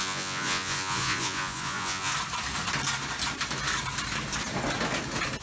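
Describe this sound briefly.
Small ice pellets falling with rain, a dense pattering of many tiny clicks.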